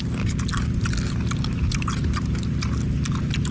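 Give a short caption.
Grilled mantis shrimp shells cracking as they are peeled by hand and chewed.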